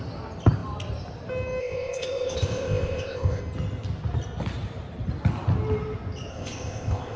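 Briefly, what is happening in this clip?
Volleyballs being hit and bouncing on a hardwood sports-hall floor during a warm-up, a steady run of sharp slaps and thuds echoing in the large hall, with voices around.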